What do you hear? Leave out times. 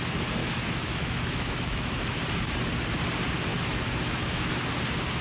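Motorboat under way: a steady engine hum beneath the constant rush of its wake churning the water.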